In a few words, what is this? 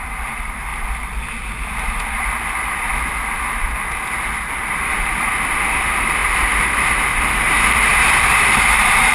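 wind noise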